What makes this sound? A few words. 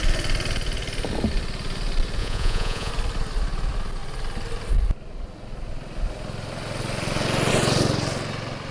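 go-kart engine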